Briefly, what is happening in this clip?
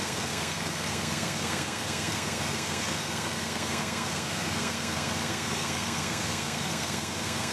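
1975 Plymouth Valiant engine, freshly fitted with an Edelbrock carburetor and other new performance parts, running at a steady idle in its first run with them.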